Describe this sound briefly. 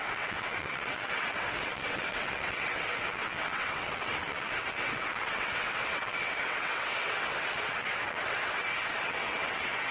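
Lockheed TriStar's Rolls-Royce RB211 turbofans at taxi power: a loud, steady high whine over the rushing noise of the engines, unbroken throughout.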